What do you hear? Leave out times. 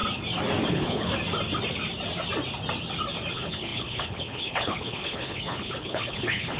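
A flock of young native chickens cheeping and clucking continuously, with a dense chorus of high peeps, and a couple of brief knocks.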